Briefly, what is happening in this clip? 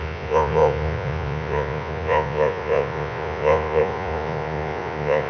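A dog barking repeatedly in short runs of two or three sharp barks, over the steady rumble of passing street traffic.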